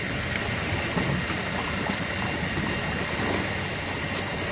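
Shallow water sloshing and trickling around a fishing net being hauled in at the bank, over a steady high hiss.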